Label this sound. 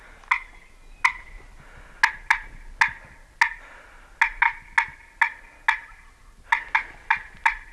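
turkey call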